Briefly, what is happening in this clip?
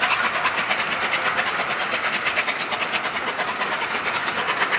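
Bulleid West Country class Pacific 34028 Eddystone passing under steam, its exhaust beating in a rapid, even rhythm.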